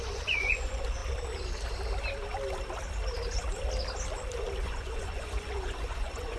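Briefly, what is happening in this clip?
Forest birds calling, in several runs of short high chirps and fast trills, over a faint steady trickle of a stream.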